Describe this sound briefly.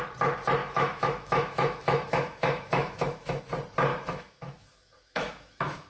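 Kitchen knife chopping an artichoke stem into small pieces on a wooden cutting board.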